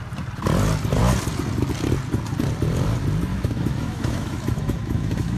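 Trials motorcycle engine running at low revs with short throttle blips, the first and loudest about half a second in.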